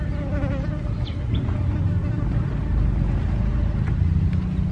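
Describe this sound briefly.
A steady low buzz.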